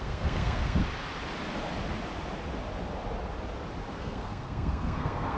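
John Deere 8700i combine harvester's 19-litre six-cylinder diesel running, a steady rushing noise with wind buffeting the microphone; it swells about half a second in and again near the end.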